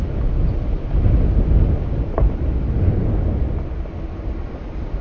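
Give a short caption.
Car driving over a rough dirt track: a heavy low rumble of engine and tyres.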